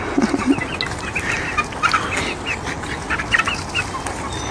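A flock of chickens clucking quietly, a loose scatter of short clucks and chirps.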